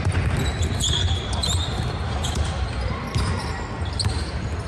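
Basketballs bouncing on a hardwood gym floor in irregular thuds, with a few short high squeaks about a second in.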